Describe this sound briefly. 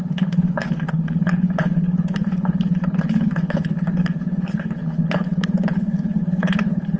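Underwater ambience picked up by a camera.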